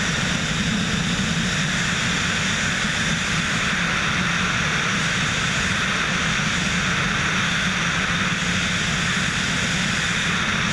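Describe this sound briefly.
Loud, steady wind rushing over a helmet-mounted camera in skydiving freefall.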